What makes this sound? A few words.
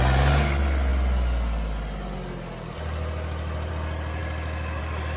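tractor engine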